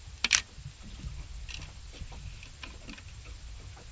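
Light clicks and knocks of utensils and dishes being handled at a meal, over a steady low rumble, with one brief sharp rustle about half a second in.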